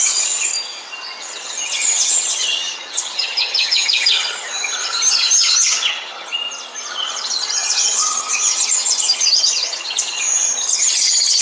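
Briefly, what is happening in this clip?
Birds singing: a continuous string of high chirps and fast trills, phrase after phrase with short pauses, over a steady light hiss.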